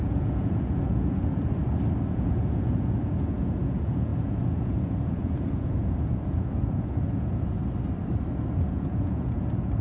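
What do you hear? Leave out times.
Airbus A350 cabin noise during the takeoff run and climb-out.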